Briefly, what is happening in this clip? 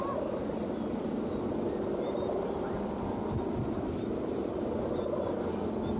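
Outdoor ambience: a steady low rumble of wind and distant voices, a constant high hiss, and many faint short high chirps.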